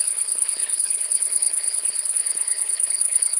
Marais poitevin, France - Swamp calm evening landscape, frog
Entre les champs et les marécages des oiseaux, une grenouille et des insectes.
Between the swamps and the fields, some birds, insect, a frog and a mosquito.
/zoom h4n intern xy mic